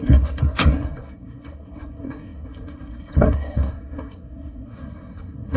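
Three heavy clunks about three seconds apart, with a sharp metallic click just after the first and small knocks in between, as the fuel tank is worked back up under the truck on a jack.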